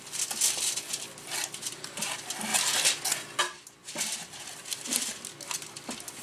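A paper towel rubbing Crisco shortening over the aluminium-foil lining of an 8x8 baking pan: a continuous crinkly scraping and rustling of foil, with a sharp knock about three and a half seconds in.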